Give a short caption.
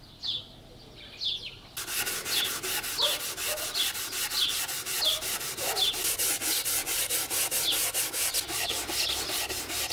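Charred shou sugi ban pine board scrubbed by hand with an abrasive pad.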